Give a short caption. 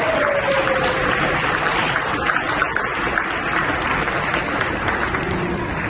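Theatre audience applauding after a ballet number.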